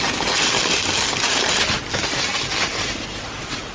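Plastic wrapping on a CD album crinkling as hands handle it. The crinkles are loudest over the first two seconds, then fade to faint rustling.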